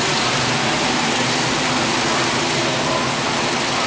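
Steady outdoor background noise: an even rushing hiss with a faint low hum underneath, unchanging throughout.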